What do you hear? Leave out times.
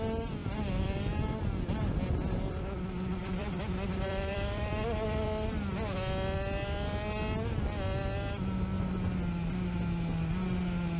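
Racing kart engine heard from on board at full throttle. Its pitch climbs and drops again and again as the revs rise and fall.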